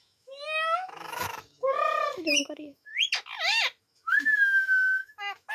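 Rose-ringed parakeet vocalising: a run of short, high, speech-like mimicked calls gliding up and down in pitch, a steady whistle held for about a second some four seconds in, and a sharp rising squawk near the end.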